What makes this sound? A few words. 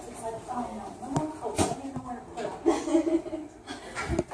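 voices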